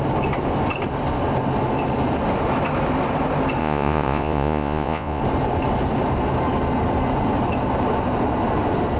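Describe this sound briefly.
Scania K93CRB single-decker bus under way, heard from inside the saloon: the rear-mounted nine-litre diesel and transmission running steadily, changing pitch a couple of times.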